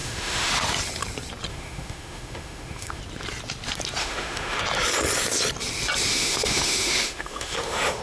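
Someone eating close to the microphone: chewing and mouth sounds, with a few light clicks and a louder rustle about four and a half seconds in.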